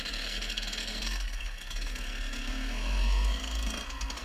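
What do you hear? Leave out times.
Suzuki RM125 two-stroke dirt bike engine running under way.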